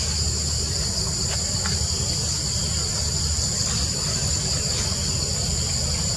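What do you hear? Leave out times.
Steady, high-pitched chorus of insects in the forest, two constant high tones that never break, over a low background rumble.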